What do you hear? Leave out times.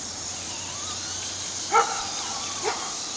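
Beagle barking: a few single barks.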